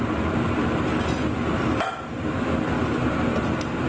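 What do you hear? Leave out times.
Metal utensils clinking and scraping: a spoon scraping soup out of a tin can over an aluminium pot, and tongs knocking inside the pot.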